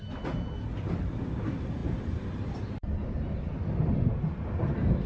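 Commuter train running, heard from inside the carriage: a steady low rumble from the running gear. The sound drops out for an instant about three seconds in, then carries on.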